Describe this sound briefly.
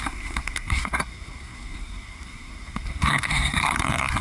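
Wind buffeting the microphone of a camera mounted on a moving motor scooter, in irregular gusts, with the scooter's engine running underneath.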